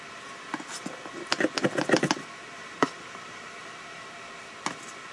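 Light clicks and taps of a metal spoon against a plastic cornstarch tub and a plastic funnel as cornstarch is spooned into a bottle. There is a quick run of clicks about a second in, then a few single taps.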